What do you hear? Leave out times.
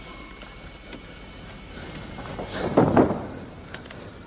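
Arena background noise around a ring.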